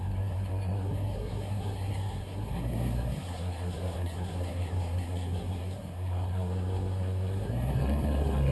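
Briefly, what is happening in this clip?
Pickup truck engine running at low speed, heard from the truck's bed as it drives, its low hum rising and falling in steps.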